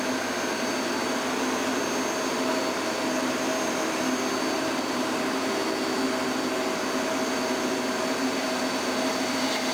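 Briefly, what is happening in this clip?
Mazak Integrex 200SY CNC mill-turn centre running, a loud steady machine hum with a thin high whine that comes and goes.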